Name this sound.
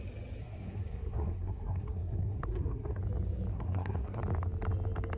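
car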